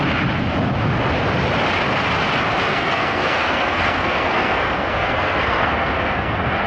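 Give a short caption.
McDonnell Douglas MD-11 freighter's three jet engines spooling up with a rising whine.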